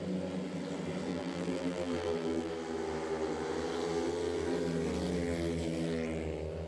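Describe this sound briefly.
Speedway motorcycles racing, their single-cylinder methanol engines running flat out in a continuous buzz.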